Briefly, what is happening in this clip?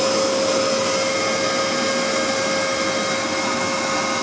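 Leaf blower running steadily with a high motor whine, blowing air through a diesel heater's exhaust heat exchanger.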